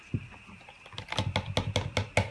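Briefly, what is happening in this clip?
A plastic spatula tapping and scraping against the plastic bowl of a small hand-pulled food chopper: a few scattered clicks.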